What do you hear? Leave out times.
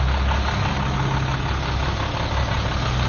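2013 International DT466 (MaxxForce DT 7.6 L) turbo-diesel engine idling steadily.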